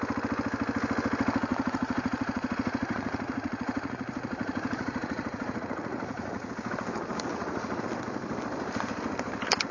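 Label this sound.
motorcycle engine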